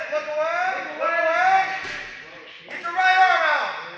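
People yelling encouragement in long, high-pitched shouts that swing up and down in pitch, with a short lull about two and a half seconds in before another loud shout.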